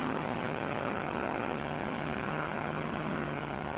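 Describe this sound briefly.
Jet airliner engines, a broad rumble fading steadily as the aircraft moves away.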